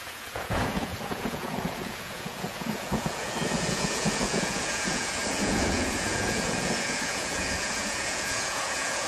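Heavy rain hissing steadily, with a rolling rumble of thunder that breaks in suddenly about half a second in and keeps rumbling.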